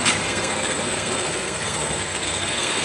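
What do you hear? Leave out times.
Metal lathe running steadily with a thin high whine, spinning a cast brake cylinder body clamped to its faceplate.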